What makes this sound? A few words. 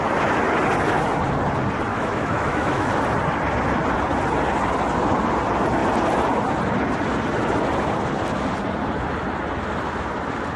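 traffic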